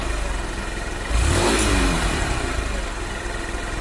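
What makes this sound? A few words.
motorcycle engine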